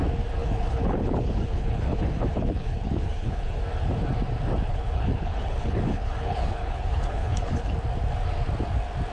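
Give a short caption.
Heavy wind rumble on the microphone from a Brompton folding bike descending fast, with a steady hum and frequent short rattles and knocks from the bike over the road surface.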